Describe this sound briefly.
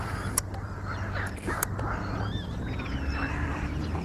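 Mallard ducklings peeping: many short, high calls that rise and fall, kept up throughout.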